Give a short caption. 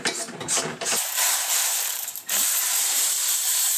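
Hand ratchet wrench clicking rapidly as bolts are undone under the car.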